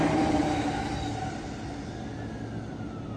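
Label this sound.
train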